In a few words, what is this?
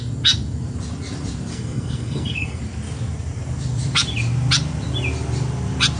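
bulbul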